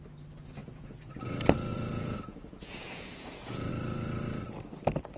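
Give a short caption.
Airbrush spraying in several short spells.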